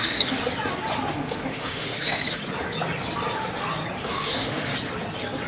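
Budgerigar chirping: short raspy chirps, two clearer ones near the start and about two seconds in, among fainter chirps.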